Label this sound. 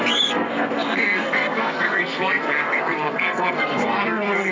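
racing airplane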